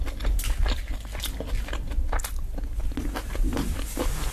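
A person chewing a mouthful of food with her mouth closed: irregular soft clicks and smacks, several a second.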